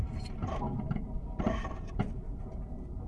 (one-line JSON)
{"title": "Culliford Tree Barrows, Dorset, UK - wire fence", "date": "2015-10-01 11:45:00", "description": "Part of the Sounds of the Neolithic SDRLP project funded by The Heritage Lottery Fund and WDDC.", "latitude": "50.67", "longitude": "-2.43", "altitude": "146", "timezone": "Europe/London"}